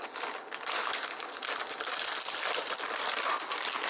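Plastic frozen-fruit bag crinkling as it is pulled open and handled, getting busier about a second in.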